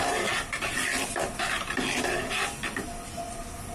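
A ladle stirring a thin starch-and-sugar mixture in a large metal cooking pot: irregular scrapes and light clinks against the pot with swishing liquid, tailing off after about three seconds.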